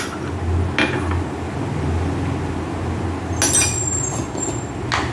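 Kitchenware clinking: about five short, sharp clinks and knocks spread across a few seconds, a pair about three and a half seconds in ringing briefly, as glass and ceramic dishes are handled. A low steady hum runs underneath.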